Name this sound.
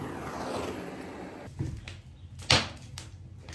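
wood fire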